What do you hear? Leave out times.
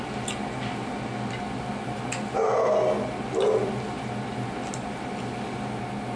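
Soft bread sandwich being pulled apart and handled by hand.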